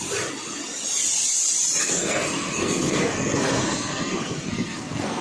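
High-pressure spray gun jetting disinfectant, with a hiss, over the steady running of the sprayer's motor-driven pump. It gets louder about a second in.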